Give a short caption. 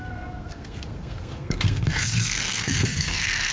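Plastic clicks and knocks of toy stunt trucks being handled.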